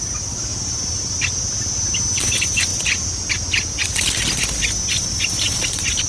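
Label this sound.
bird chicks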